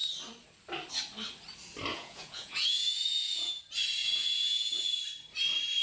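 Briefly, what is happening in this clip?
Piglet squealing while being held and handled: long, high-pitched squeals in three bouts.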